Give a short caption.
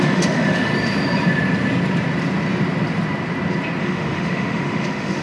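Freight train rolling away over the grade crossing.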